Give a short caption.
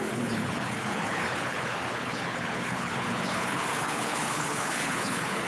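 Steady road traffic noise from busy multi-lane roads running alongside an elevated rail line.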